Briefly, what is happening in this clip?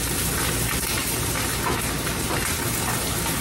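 Scrambled eggs cooking in a frying pan: faint, irregular pops and crackles over a low steady hum.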